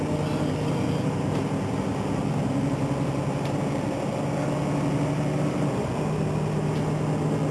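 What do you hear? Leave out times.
Steady engine hum and rumble heard from inside a moving bus, with a low droning tone that shifts slightly in pitch a few times.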